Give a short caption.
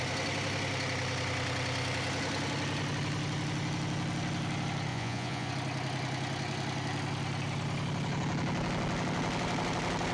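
Detroit 6-71N naturally aspirated six-cylinder two-stroke diesel engine running loudly and steadily on a test run.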